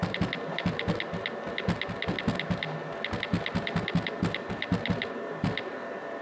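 iPod touch on-screen keyboard click sounds, one short tick per keystroke, in a quick, uneven run of about two dozen as a short sentence is typed. The clicks stop a little before the end.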